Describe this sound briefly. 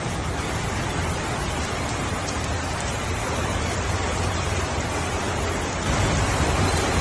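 Heavy, steady rain.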